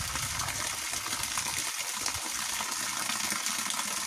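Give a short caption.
Water pouring in a steady stream from a garden hose and splashing onto a person bathing and the ground below.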